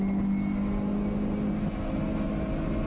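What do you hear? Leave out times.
MG Metro race car's four-cylinder engine, heard from inside the cabin, accelerating hard.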